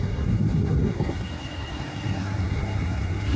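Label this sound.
engine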